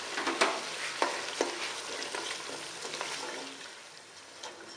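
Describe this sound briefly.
Chicken and yogurt sizzling in a pot while being stirred with a black utensil: a steady sizzle under knocks and scrapes of the utensil against the pot.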